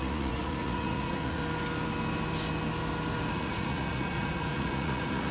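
Five-axis CNC machining center humming steadily as its program starts, with several faint steady whining tones from its drives and spindle. No cutting or coolant yet.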